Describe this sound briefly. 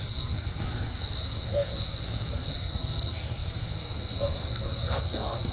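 Insect chorus in woodland: a steady, faint, high-pitched trill that runs on without a break.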